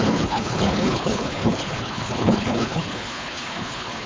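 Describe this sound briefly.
Steady patter of heavy snowfall falling on the ground and roofs.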